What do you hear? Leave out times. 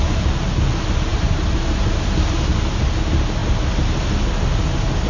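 A loud, steady rushing noise with a heavy, fluctuating low rumble.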